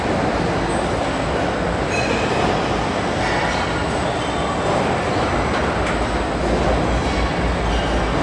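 Car-body assembly line running: a steady machinery rumble and hiss from the robotic welding and handling cells, with a few faint short squeaks and a sharp click about five and a half seconds in.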